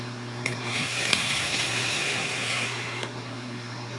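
An Innokin Plex mesh-coil vape tank being fired at 60 watts during a long inhale: a small click, then a steady hiss of air drawn through the tank as the coil vaporizes e-juice for about two and a half seconds, ending with another click.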